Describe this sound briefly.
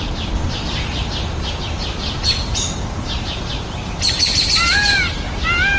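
Indian peafowl calling.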